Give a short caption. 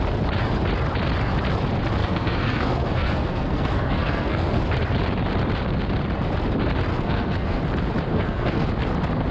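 Wind buffeting the camera microphone on a motorcycle riding at speed, a loud steady rumble with constant gusts, over the engine and tyre noise.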